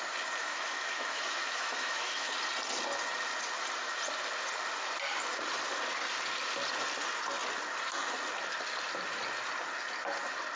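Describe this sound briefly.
Soy-braised baby potatoes sizzling as the sauce reduces in a pan, with scattered sharp clicks of a wooden spoon stirring against the pan.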